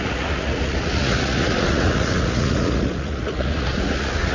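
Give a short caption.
Sea surf washing onto a sandy beach, with wind buffeting the microphone as a steady low rumble.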